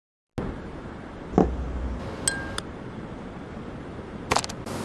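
After a brief silence, a few sharp clicks of kitchen tongs against a stainless steel bowl as a cube of butter is set into hot steamed dough. The loudest click comes about a second in, and another comes near the end, with a short metallic ring between.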